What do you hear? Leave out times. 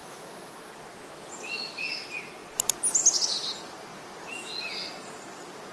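Small birds chirping in short repeated phrases over a steady hiss, with occasional sharp clicks.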